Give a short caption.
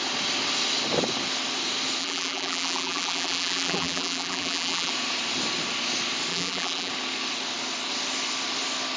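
New Holland tractor running steadily under load, driving a McConnel boom-mounted circular-saw head that gives a constant high whine over the engine.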